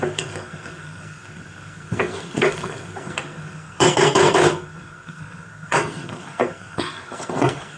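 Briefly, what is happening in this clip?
Steel spoon clinking and scraping against a steel pot as cooked rice is stirred gently, in scattered short knocks.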